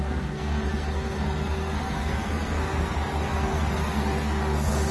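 Class 158 diesel multiple unit running into the platform, its diesel engines giving a steady low rumble with a steady hum over it. A brief hiss comes near the end.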